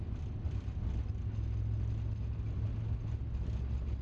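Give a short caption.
Boeing 777 freighter's twin GE90 engines at takeoff thrust during the takeoff roll, heard from inside the cockpit: a loud, steady, deep rumble of engines and runway that does not let up.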